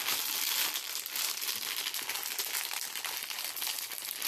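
Clear plastic packaging crinkling and rustling continuously as a plush toy is handled and unwrapped.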